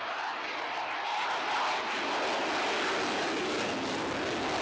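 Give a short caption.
Eurofighter Typhoon's twin EJ200 turbofan jet engines running loud in a low display pass.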